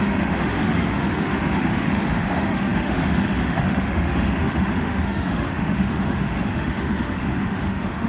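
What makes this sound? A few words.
freight train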